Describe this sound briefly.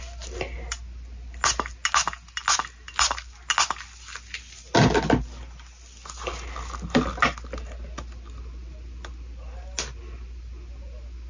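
Handling noises.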